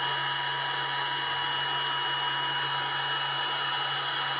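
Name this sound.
blower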